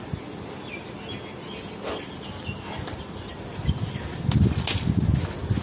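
Backyard outdoor ambience with a few faint bird chirps and a thin high steady whine. About five seconds in comes a low rumble with a single sharp click.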